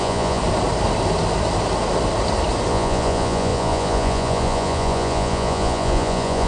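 Small mountain-stream waterfall pouring into a rock pool: a steady, unbroken rush of falling and splashing water.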